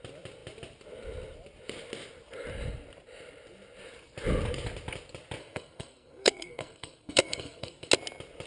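Three sharp paintball pops close by, a little under a second apart, over rustling and bumping of clothing and gear against the camera.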